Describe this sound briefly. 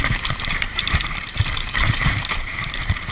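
Mountain bike riding fast down a dirt forest trail: continuous tyre rumble and rattle of the bike, with wind on the microphone. Several hard thumps as the bike hits bumps.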